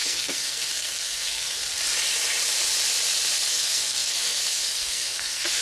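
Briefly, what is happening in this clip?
Bacon strips sizzling on a Blackstone flat-top griddle.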